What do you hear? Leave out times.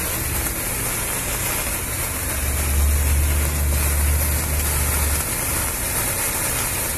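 A burning sparkler sizzling with a steady, even hiss.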